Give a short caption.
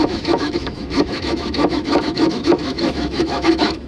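Saw blade of a Victorinox RangerGrip 130 mm pocket knife rasping back and forth through a wooden pole in quick strokes.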